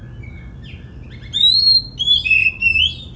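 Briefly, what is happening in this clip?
Oriental magpie-robin singing.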